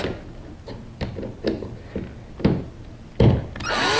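A cordless drill/driver running for a moment as it snugs a screw into a kayak's plastic steering-control plate, stopping just after the start. After it, a few light, separate clicks and taps.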